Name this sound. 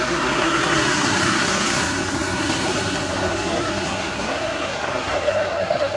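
car engine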